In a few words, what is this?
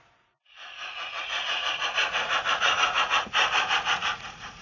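model train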